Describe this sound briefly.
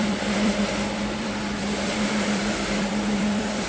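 Prochem carpet-cleaning machine running steadily, its motor giving a constant hum under the rushing noise of its brushes scrubbing shampoo foam into a wet rug.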